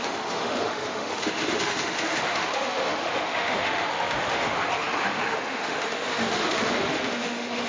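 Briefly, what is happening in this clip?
Lionel O-gauge toy train running on three-rail track: the electric motor whirs and the gears and wheels rattle and clatter steadily.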